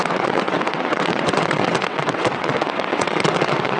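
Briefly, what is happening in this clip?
Large aerial fireworks display: a continuous barrage of crackling and popping bursts with sharp bangs, unbroken throughout.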